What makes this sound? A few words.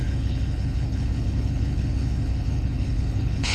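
truck engine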